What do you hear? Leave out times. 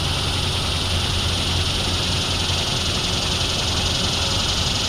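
Steady outdoor background noise at a bald eagle nest: an even high-pitched hiss over a low rumble, with no calls from the eagle.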